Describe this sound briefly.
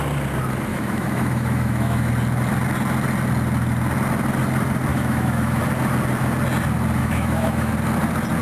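Hawker Hurricane's Merlin V12 piston engine running steadily on the ground, propeller turning.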